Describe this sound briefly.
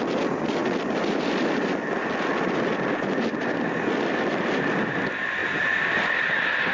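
Four-engined Boeing 707 jet noise.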